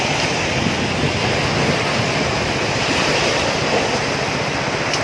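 Large ocean waves breaking on a rocky shore: a steady, rumbling wash of surf.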